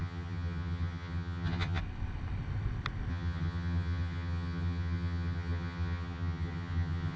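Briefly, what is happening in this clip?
AJS Tempest Scrambler 125's single-cylinder four-stroke engine running at a steady road speed, heard from on the bike with wind rushing past.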